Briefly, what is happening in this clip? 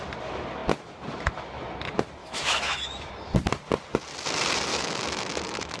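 Fireworks display.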